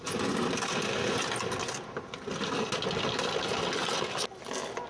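A refrigerator lying on its side being dragged over stone paving: a loud, continuous scraping and grinding with many knocks and clatters, easing off about four and a half seconds in.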